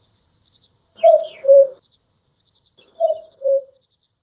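Common cuckoo calling its two-note "cuck-oo", the second note lower, twice about two seconds apart, the second call fainter. A faint steady high hiss lies beneath.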